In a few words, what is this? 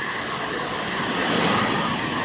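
train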